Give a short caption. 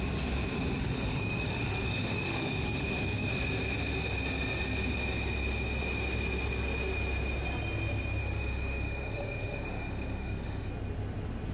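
Paris Métro line 5 MF01 steel-wheeled train pulling into a station and braking to a stop.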